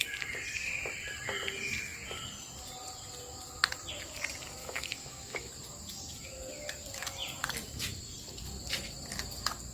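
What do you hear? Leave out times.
A Japanese Spitz puppy eating from a stainless steel bowl: faint scattered clicks and crunches of chewing and food against the metal. A steady high insect chirring and a few bird chirps sit faintly behind it.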